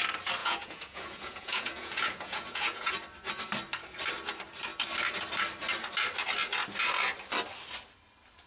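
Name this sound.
scraping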